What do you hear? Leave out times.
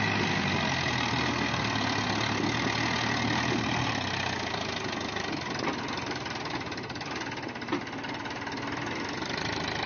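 Mahindra 575 DI tractor's four-cylinder diesel engine working under load as it pulls a fully loaded trolley up a dirt slope.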